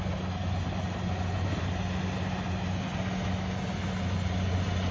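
Kubota DC-70 rice combine harvester's diesel engine running steadily as the machine cuts rice, a constant low hum over a noisy mechanical rush.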